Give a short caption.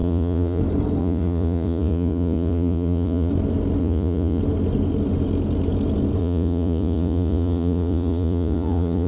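Sport motorcycle engines idling steadily while stopped.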